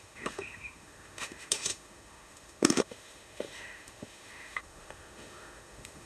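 Scattered sharp clacks and knocks of roti being made by hand: a wooden rolling pin on a wooden board and metal wire tongs, the loudest a single sharp knock about two and a half seconds in.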